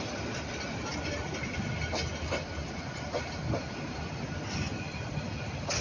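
Bangladesh Railway intercity passenger coaches rolling past close by: a steady rumble of steel wheels on the rails, with sharp clacks at uneven intervals as the wheels cross rail joints.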